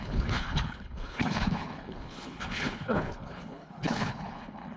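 Rustling of gear and grass close to the microphone, then two sharp single gunshot cracks, one about one and a half seconds in and one near the end, with a distant shout in between.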